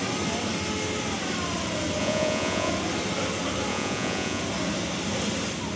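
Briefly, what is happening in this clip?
Loud mix of children's voices on a stage.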